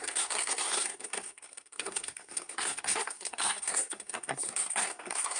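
Clear plastic packaging tray crackling and crinkling as it is handled to free an action figure: a dense run of irregular sharp clicks, with a short lull about one and a half seconds in.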